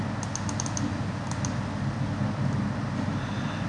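A quick run of faint clicks at the computer about half a second in, and two more a little later, over a steady hiss and low hum.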